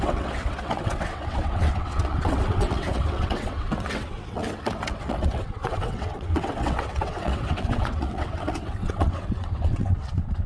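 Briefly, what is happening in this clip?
Walk-behind lawn mower pushed across concrete, its wheels and frame rattling in irregular clicks and clatters over a low rumble; the engine is not running.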